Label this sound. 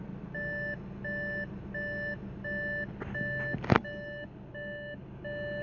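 car warning chime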